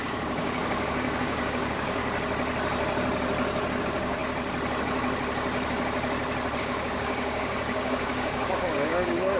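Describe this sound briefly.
LMTV military truck's six-cylinder turbo diesel idling steadily while its compressor refills the drained air tanks.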